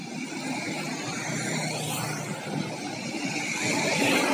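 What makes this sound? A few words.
road traffic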